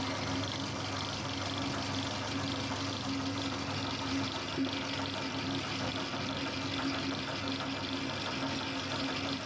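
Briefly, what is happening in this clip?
Motor-driven mini feed-pellet press running steadily under load, pressing feed mash through its die plate into pellets, with a constant mechanical hum and grinding.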